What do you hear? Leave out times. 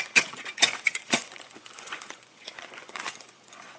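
Climbing spurs biting into Douglas fir bark as a climber steps up the trunk, with irregular crunches, clicks and knocks.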